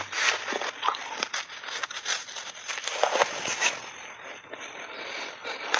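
Refrozen shaved ice being bitten and chewed in big mouthfuls close to a clip-on microphone: a quick, irregular run of crunches.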